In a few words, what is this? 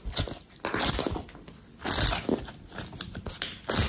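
slime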